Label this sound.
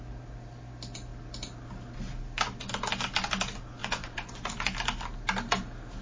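keyboard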